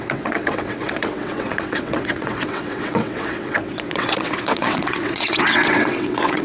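Phillips screwdriver turning a small screw out of a van's number-plate light: faint, irregular clicks and scrapes, over a steady low hum, with a short rustle about five seconds in.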